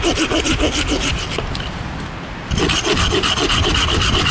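Folding hand saw cutting through wood on a fallen tree in quick, even back-and-forth strokes. The sawing stops for about a second partway through, then starts again at the same pace.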